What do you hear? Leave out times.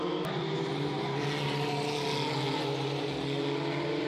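Historic Formula Ford racing cars, their 1600 cc Ford Kent four-cylinder engines running hard, passing one after another through a corner. Several engine notes overlap, each rising and falling in pitch as the cars pass.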